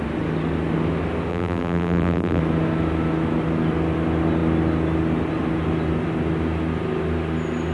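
Class 143 Pacer diesel railbus approaching at low speed, its underfloor diesel engines running with a steady drone that grows a little louder towards the middle.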